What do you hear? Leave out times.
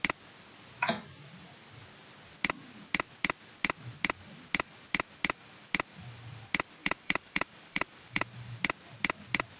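Computer mouse clicking: a few single clicks.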